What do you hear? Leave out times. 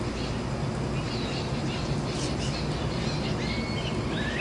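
Outdoor ambience.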